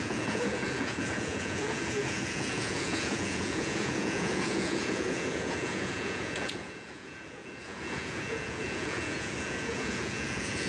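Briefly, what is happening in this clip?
Loaded coal hopper cars rolling past close by.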